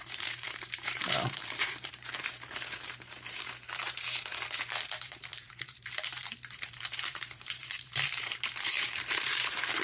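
Foil trading-card pack wrapper crinkling in the hands as it is squeezed and worked at its crimped seal, getting louder near the end. A faint steady low hum sits underneath.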